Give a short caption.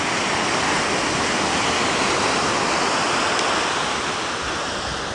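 Ocean surf breaking and washing up a beach.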